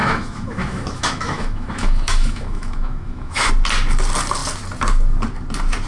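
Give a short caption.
Hands handling trading-card boxes and packaging.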